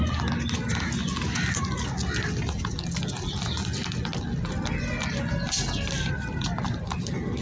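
Several rabbits crunching dry pelleted feed: a faint, irregular patter of small crisp clicks, with one sharper click about five and a half seconds in.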